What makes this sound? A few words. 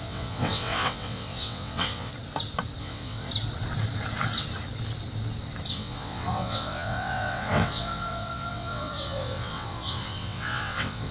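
knife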